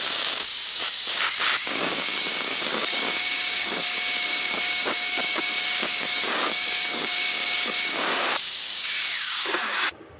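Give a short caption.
Angle grinder with a sanding disc running against a wooden knife handle, shaping it: a steady hissing grind over the motor's whine, easing and coming back as the disc lifts off and bears on the wood again.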